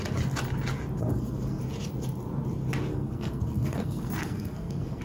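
Tarot cards being gathered up and handled on a cloth-covered table: a few faint, scattered soft clicks and slides, the clearest about a second in.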